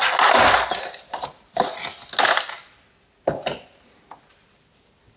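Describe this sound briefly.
Cardboard retail box being opened and unpacked by hand: irregular scraping, rustling and crinkling of the card flaps, inner tray and paper leaflets, with a few short pauses.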